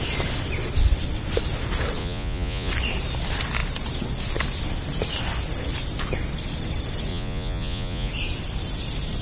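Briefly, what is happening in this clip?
Forest insects singing.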